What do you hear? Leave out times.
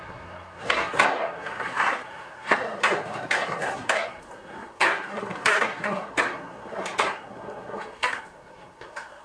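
Skateboard on a concrete floor: wheels rolling, with a run of sharp clacks from the tail popping and the board slapping down.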